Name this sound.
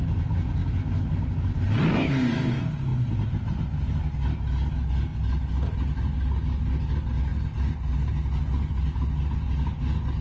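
car engine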